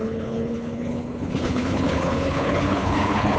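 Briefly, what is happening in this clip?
Mazda rotary engines revving hard and accelerating, the revs sweeping up and down again and again.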